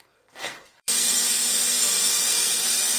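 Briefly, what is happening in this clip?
Knocks and clatter as a plywood sheet is handled on a workbench.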